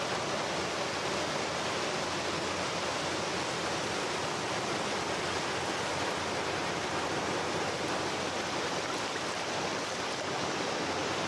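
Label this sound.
ocean waves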